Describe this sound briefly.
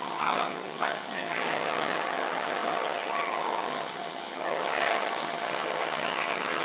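Insects trilling in one unbroken, high-pitched tone.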